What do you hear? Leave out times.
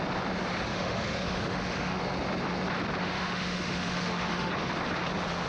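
BMW S1000RR sport bike running at steady highway speed, its engine drone easing slightly lower in pitch, under heavy wind rush on the onboard GoPro microphone.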